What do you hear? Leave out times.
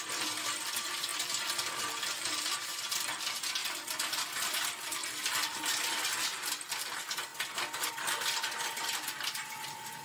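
Oil filter crusher breaking up used engine oil filters: a dense, continuous metallic clatter and rattle of steel casings and filter pieces being crushed.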